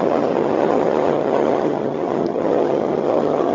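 Steady, loud wind rushing over the microphone, as when riding a motorcycle at speed.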